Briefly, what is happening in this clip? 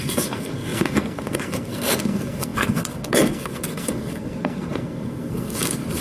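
Hands rummaging in a cardboard box of packed accessories, paper and packaging rustling with scattered light knocks and scrapes.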